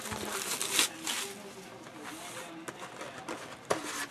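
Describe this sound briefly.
A cardboard trading-card hobby box being opened and its foil card packs handled: scattered knocks and taps of cardboard on the desk.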